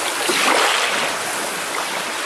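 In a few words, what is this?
sea waves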